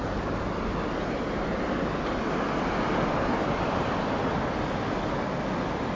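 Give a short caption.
Shallow sea surf washing over a sandy beach, a steady rush of water with a low rumble underneath.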